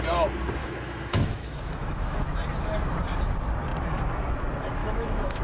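Steady low rumble of a motorhome driving, its engine and road noise heard from inside the cab, with a sharp click about a second in.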